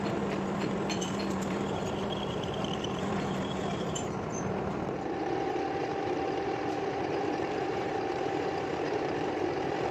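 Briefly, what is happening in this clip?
Metal lathe running steadily with a gear blank spinning in its chuck, a continuous mechanical hum.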